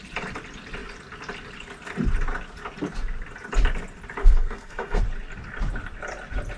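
Water poured from a plastic jug into a condensate pump's reservoir, trickling and splashing unevenly, with several low thumps in the second half. The pour is filling the new pump to test it for leaks.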